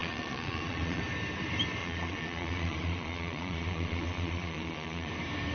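Label slitting machine with turret rewinder running: a steady low mechanical hum from its motor and rollers, with a thin steady high whine over it.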